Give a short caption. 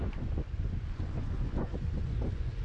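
Wind buffeting an action camera's microphone while cycling: a steady low rumble, with a few short knocks over it.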